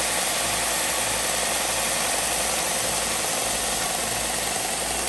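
Benchtop belt-and-disc sander running steadily, its electric motor and abrasive belt making an even hum and whir while the belt's tracking knob is turned in.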